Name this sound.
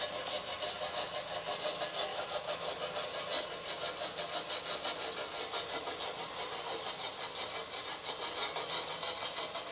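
scrub brush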